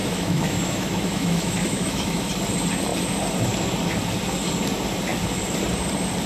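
Ginger juice and sugar syrup boiling hard in a steel pan: a steady bubbling hiss with a faint low hum.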